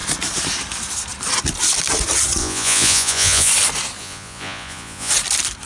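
Cardboard carton being handled and opened by hand, with rustling of the plastic wrapping around the cushions inside. Irregular scrapes and crinkles, loudest about two and three seconds in, then quieter.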